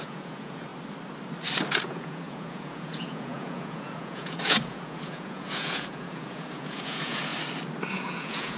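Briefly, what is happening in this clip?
Plastic pipe being twisted and forced down into a tub of builder's sharp sand: irregular spurts of gritty scraping and crunching, with a few sharp knocks. It takes a fair bit of pressure to get the pipe down through the sand.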